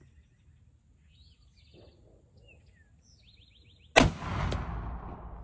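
Pedersoli reproduction 1862 Richmond rifle musket, a .58 calibre percussion black-powder muzzleloader loaded with 75 grains of 2F powder, fires once about four seconds in: a single loud shot whose echo trails off over the next second and a half. Faint bird chirps come before the shot.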